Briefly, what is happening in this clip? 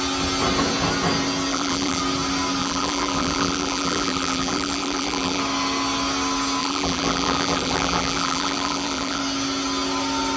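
Steel plate rolling machine running with a steady hum and one constant tone while it pre-bends the edge of a 20 mm plate.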